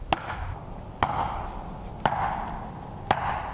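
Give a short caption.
A wooden stake being driven into hard red clay and shale ground with a hammer.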